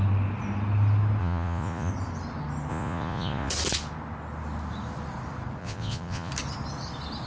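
A Shin Sun Career 707 Mk II PCP air rifle fires once about three and a half seconds in: a sharp crack, and a quarter second later the smack of the pellet striking the target. A few lighter clicks follow about two seconds later.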